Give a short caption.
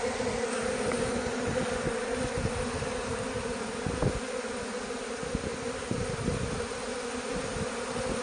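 Many honeybees flying around a hive entrance: a steady, dense buzz of wings.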